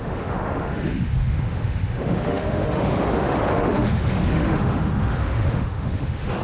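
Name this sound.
wind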